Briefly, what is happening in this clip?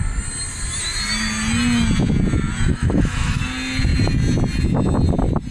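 Electric RC aerobatic foam plane's Turnigy 3542 1250Kv brushless outrunner motor driving a 12x6 propeller, its buzz rising and falling with the throttle.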